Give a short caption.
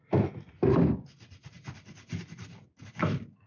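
WD-40 aerosol can spraying with a hiss through its straw onto a greasy drill press part, in short bursts, to clean it. A few knocks and rubbing come from the part and can being handled on the bench.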